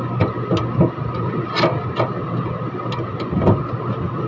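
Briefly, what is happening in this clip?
A drawer box being handled and slid along the metal drawer runners of an aluminium kitchen cabinet: scattered knocks and clicks.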